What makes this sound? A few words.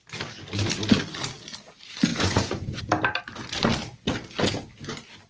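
footsteps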